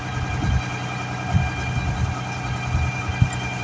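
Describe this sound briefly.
A US Jetting 4018 sewer jetter running with a steady engine-and-pump hum and a fixed whine.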